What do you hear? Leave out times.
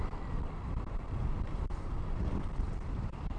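Yamaha Mio scooter on the move: a steady rush of wind on the microphone over the scooter's running engine.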